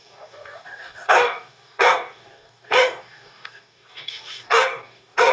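A dog barking: five sharp single barks at uneven intervals, three in the first three seconds and two close together near the end.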